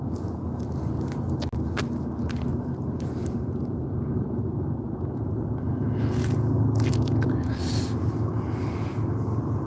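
Someone getting a drink: faint clicks and rustling handling noise, with one sharper click about one and a half seconds in, over a steady low hum.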